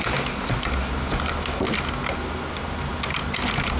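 Computer keyboard keys being pressed in irregular quick clusters of clicks, over a steady low hum.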